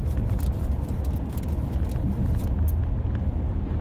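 Steady low rumble, like a car engine running, with scattered small clicks over it.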